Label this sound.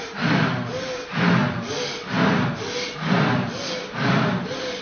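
breathing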